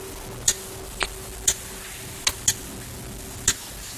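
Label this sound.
ticking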